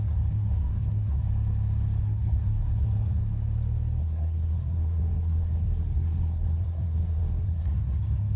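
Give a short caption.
Cessna 172's propeller engine running at low taxi power, a steady deep drone.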